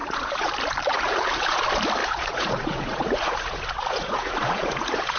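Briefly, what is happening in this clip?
Shallow muddy water sloshing and splashing as a person crawls and gropes through it with hands and body, a steady run of many small splashes.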